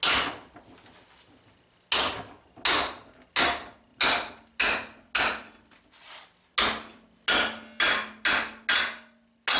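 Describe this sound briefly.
Hammer blows on a TIG-welded aluminium test piece clamped in a bench vise, bending it over to bend-test the weld.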